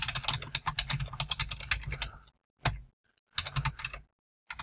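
Computer keyboard typing: a quick run of keystrokes for about two and a half seconds, then, after a pause, a single key and two shorter bursts of keystrokes near the middle and end.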